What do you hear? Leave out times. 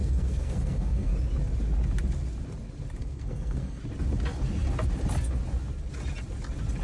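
Off-road vehicle's engine running steadily along a rough wooded trail, with irregular knocks, rattles and scrapes from brush and bumps against the body.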